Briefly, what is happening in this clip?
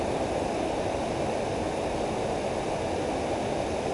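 Steady rushing of creek water running over rocks in a shallow riffle.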